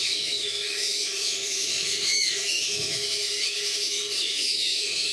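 Many caged conures screeching and squawking together in a dense, unbroken chorus of shrill calls. A faint steady hum runs underneath.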